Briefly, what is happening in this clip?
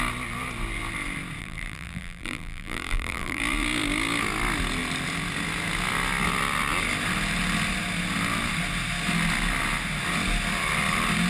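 Dirt bike engines running on a motocross track, the revs surging and easing off again and again as the bikes accelerate and back off, with wind noise on the microphone.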